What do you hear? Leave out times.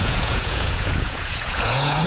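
RC boat's electric outboard motor whining under throttle over the rush of water and spray.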